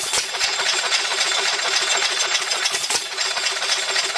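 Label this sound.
stationary engine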